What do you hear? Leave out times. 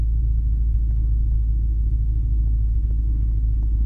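Steady low rumble of a flexwing microlight's engine and airflow, heard from on board.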